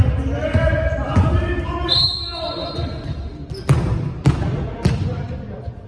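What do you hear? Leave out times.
Basketball bouncing on an indoor sports-hall court during a game, with short high squeaks of shoes on the floor and players calling out, all echoing in the large hall.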